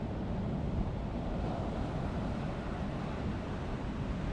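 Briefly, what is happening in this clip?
Ocean surf breaking and washing up a sandy beach.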